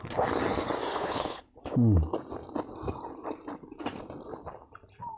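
Mukbang eating sounds of a man eating rice and roasted pork fat by hand: a loud noisy slurp lasting about a second near the start, a short 'mm' falling in pitch, then wet chewing and lip smacking with many small clicks.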